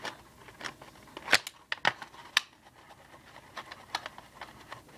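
Makeup containers being handled: scattered light plastic clicks and taps, with two sharper clicks about a second and a half and two and a half seconds in.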